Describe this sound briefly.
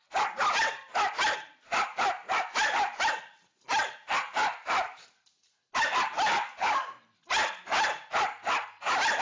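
Several dogs barking loudly in rapid, overlapping volleys while they play.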